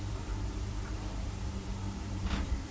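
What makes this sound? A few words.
elevator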